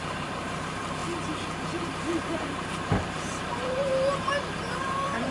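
A steady low mechanical hum under faint voices, with a single thump about three seconds in.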